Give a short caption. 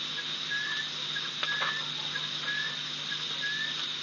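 Night insect chorus: a steady high-pitched trill.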